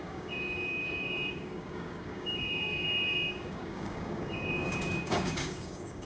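SkyTrain suspension railway door-closing warning: a two-tone beep sounds three times, then the sliding doors shut with a clatter near the end, over the car's steady low hum.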